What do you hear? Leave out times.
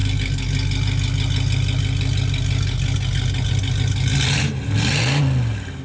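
1968 Pontiac Firebird's 350 HO V8 with a four-barrel carburettor idling steadily.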